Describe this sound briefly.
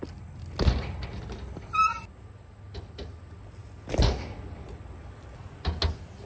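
BMX bike riding a skatepark ramp: tyres rolling over the concrete and ramp surface, with several heavy thuds as the wheels hit the ramp.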